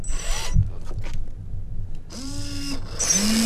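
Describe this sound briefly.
Electric drive motors and gearboxes of radio-controlled scale trial trucks whining as they crawl, rising and falling in pitch with the throttle, with several brief gaps.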